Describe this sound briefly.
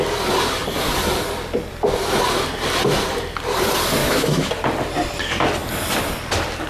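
Wooden drawer being worked in and out of its opening, wood rubbing on wood as its fit is tested.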